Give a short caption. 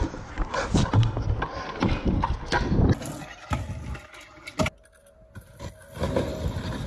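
Stunt scooter wheels rolling over concrete and rough asphalt, with several sharp clacks and knocks from landings and the deck striking the ground. The sound comes in short bursts broken by abrupt cuts.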